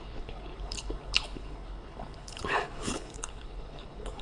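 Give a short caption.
Close-miked biting and chewing of soft, gelatinous spicy braised beef tendon, with irregular wet mouth clicks and smacks.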